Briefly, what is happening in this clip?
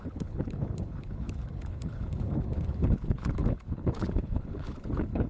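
Wind buffeting the microphone while cycling: a steady low rumble with many short clicks and rattles scattered through it.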